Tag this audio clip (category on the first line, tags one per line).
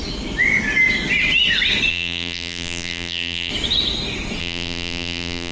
Soundscapes > Nature
phenological-recording
Dendrophone
sound-installation
alice-holt-forest
weather-data
natural-soundscape
field-recording
nature
data-to-sound
raspberry-pi
artistic-intervention